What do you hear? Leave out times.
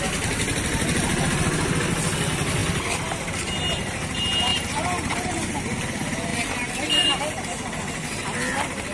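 Street ambience of people talking over traffic noise.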